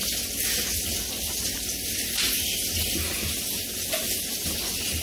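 Chef's knife slicing through a baked chicken breast on a plastic cutting board: quiet cutting strokes over a steady hiss, with one sharp tap of the blade on the board about halfway through.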